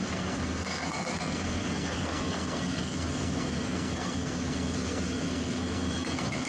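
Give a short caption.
Diesel engine of a Mitsubishi Fuso dump truck running steadily while the truck raises its tipper bed.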